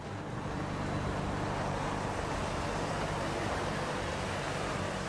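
Steady road-traffic noise, rising within the first second and then holding steady.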